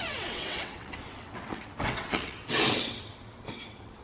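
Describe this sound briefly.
Keys jingling and being worked in a front door's lock, with repeated clicks, rattles and knocks from the lock and door.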